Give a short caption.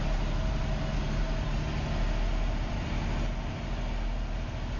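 Kenworth T800's Cummins ISX diesel engine running steadily under way, heard from inside the cab as a loud, even drone.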